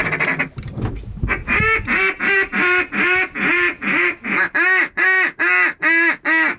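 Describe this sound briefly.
Mallard duck call blown in the blind: a raspy drawn-out note.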